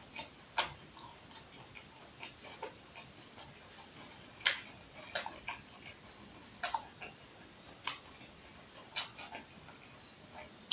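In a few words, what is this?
chewing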